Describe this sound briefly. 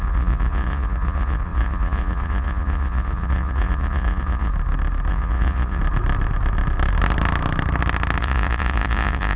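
Motorcycle engine running at low revs as a deep, steady rumble.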